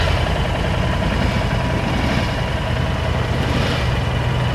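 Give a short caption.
Cruiser motorcycle V-twin engines (a Honda VT1300CX and a Yamaha DragStar).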